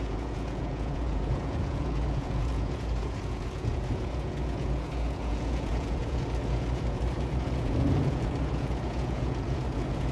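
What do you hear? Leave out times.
Semi truck running at highway speed, heard from inside the cab: a steady low engine drone over the hiss of tyres on a wet road and the rain.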